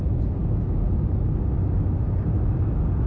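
Jet airliner cabin noise in flight: a steady, loud, low rumble of the turbofan engine and airflow heard from a window seat beside the engine. It cuts off near the end, giving way to voices.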